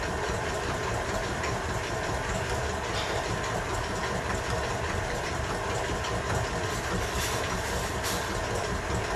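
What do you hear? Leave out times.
Older KitchenAid stand mixer running steadily, its beater creaming softened butter and sugar in the steel bowl.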